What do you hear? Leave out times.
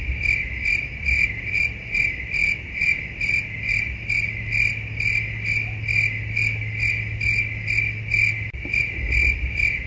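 Cricket chirping steadily.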